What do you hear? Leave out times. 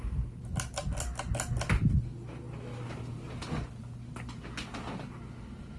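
Hunter Original ceiling fan's motor running with a low steady hum while its pull chain is worked.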